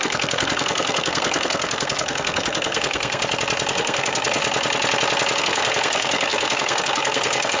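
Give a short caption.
A 23 hp Petter diesel engine running steadily with a rapid, even exhaust beat, driving a tube-well pump by belt. Water gushes from the pump's outlet pipe into the tank.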